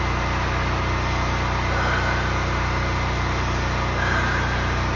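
A generator running steadily: a constant, even engine hum.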